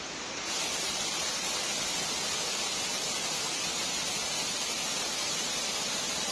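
Fast-flowing floodwater rushing and churning in a torrent, a steady noise that gets a little louder and hissier about half a second in.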